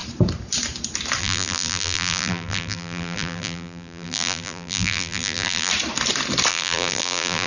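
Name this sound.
card wrapper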